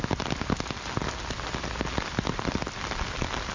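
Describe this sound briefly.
Heavy rain falling steadily: a dense, even hiss with many separate drop hits heard through it.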